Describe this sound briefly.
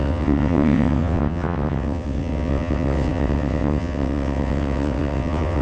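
Yamaha YZ450F dirt bike's single-cylinder four-stroke engine running under way, its pitch rising and falling again and again as the throttle is opened and closed.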